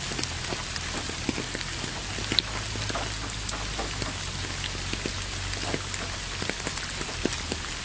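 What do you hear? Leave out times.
Waterfall: a steady rush of falling water, dense with small splashes and drips, over a low rumble.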